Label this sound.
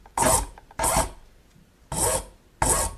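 file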